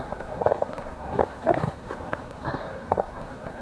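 Footsteps of a person walking through forest undergrowth, leaves and brush rustling with each step at a steady walking pace.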